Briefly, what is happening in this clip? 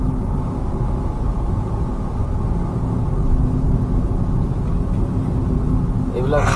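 A car driving, heard from inside its cabin: a steady low rumble of engine and tyre noise.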